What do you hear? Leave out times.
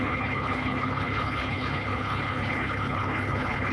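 RD-60 core drilling rig running steadily.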